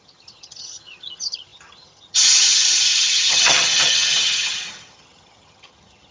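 A loud burst of compressed air hissing from the cage truck's pneumatic system. It starts abruptly about two and a half seconds in and dies away over two to three seconds.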